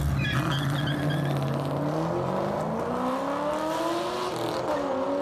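Two Chevrolet Camaros launching in a street race. The engine note is held steady on the line, then climbs in pitch as the cars accelerate away, and dips about four and a half seconds in at a gear change.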